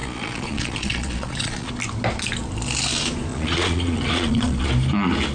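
Close-miked chewing of crispy fried food: soft, scattered crunches and mouth sounds.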